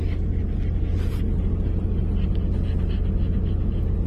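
Steady low rumble of a car's road and engine noise heard inside the cabin while driving, with a couple of sharp clicks at the start. In the second half a dog pants faintly and quickly.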